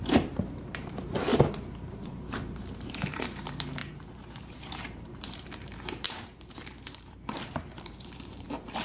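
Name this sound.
slime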